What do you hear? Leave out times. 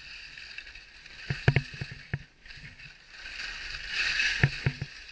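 Skis hissing and scraping over packed snow, getting louder as speed builds.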